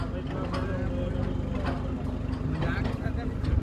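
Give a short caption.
Truck-mounted borewell drilling rig's engine running steadily, with several sharp clanks of drill pipe being handled at the rig.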